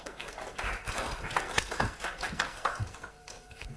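Audience applauding, the clapping dying away about three seconds in.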